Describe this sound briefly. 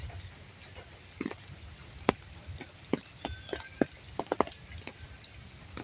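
Heavy rain falling with a steady hiss, with scattered sharp drops tapping close by at irregular intervals.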